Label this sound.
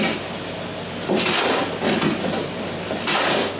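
hand plane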